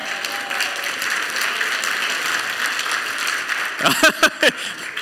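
Congregation applauding, with a short burst of voices calling out about four seconds in.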